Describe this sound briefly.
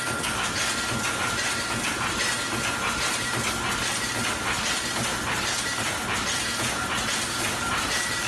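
JK-AW-1200 automatic chicken cage mesh welding machine running, giving an even, repeating clatter of welding and wire-feeding strokes over a constant high whine.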